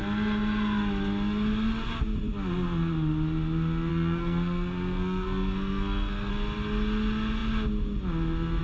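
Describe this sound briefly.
Mini Cooper engine running hard under load.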